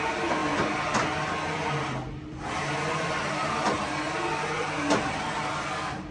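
Hurco BMC 30/M vertical machining center's table traversing back and forth on its axis drives: a steady mechanical running noise with a whine that slides in pitch. It briefly drops away twice as the table stops to reverse direction.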